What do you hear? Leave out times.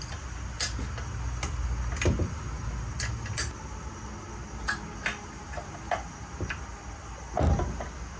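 Scattered metallic clicks and clinks of hand tools and parts as a Tillotson 212 engine is worked on and taken apart, over a steady low hum.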